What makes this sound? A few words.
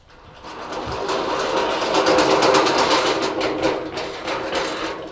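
motor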